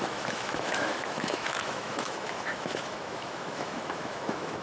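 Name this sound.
footsteps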